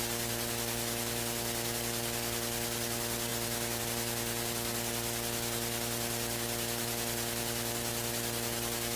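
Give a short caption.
Steady electrical mains hum, a low buzz under a layer of hiss, with no other sound standing out.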